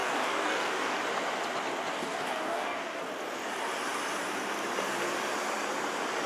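Steady urban road traffic noise, a constant rush of passing vehicles with no distinct strikes or breaks.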